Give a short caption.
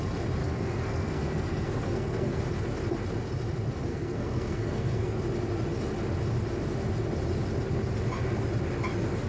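Rail vehicle's engine running steadily as it rolls along the track, with a continuous low rumble and a steady hum.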